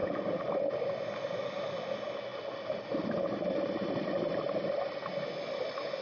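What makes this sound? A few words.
scuba bubbles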